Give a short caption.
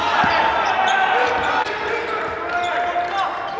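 Live basketball game sound in a large, echoing indoor hall.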